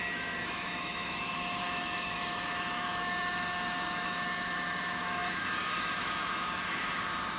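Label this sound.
mini blower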